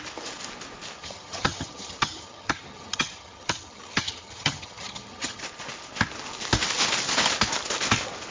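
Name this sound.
axe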